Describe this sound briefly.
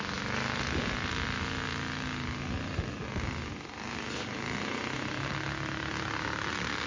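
Off-road truck engine revving hard under load as it climbs out of a mud pit, its pitch rising and falling with the throttle.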